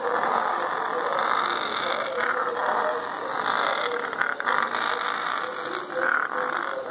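African grey parrots calling, short low notes repeated over and over.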